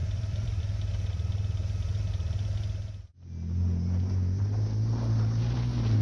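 Vauxhall Cavalier's 3.0 V6 engine (X30XE) running through its exhaust. It starts as a steady drone, then after a sudden cut about three seconds in comes back louder, with the revs wavering slightly and rising toward the end.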